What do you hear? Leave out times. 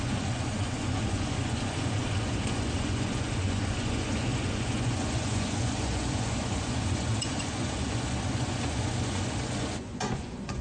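Sliced vegetables and sauce sizzling and simmering in a stainless steel pot over a steady low hum.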